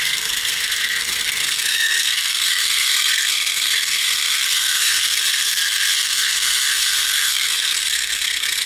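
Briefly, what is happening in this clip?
Small geared hand-crank generator being cranked, its gear train whirring and rattling continuously, with a whine that wavers in pitch as the cranking speed changes.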